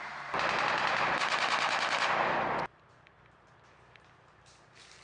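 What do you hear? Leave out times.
Rifle and machine-gun fire.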